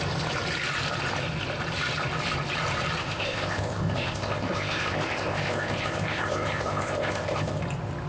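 Water poured in a steady stream from a plastic container into a wide metal pot, splashing into the fried tomato, onion and chile base as the broth for a soup is added. The pouring dies away near the end.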